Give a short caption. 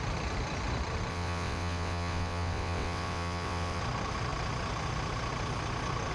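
Fire trucks' diesel engines running steadily at a fire scene, a continuous low rumble.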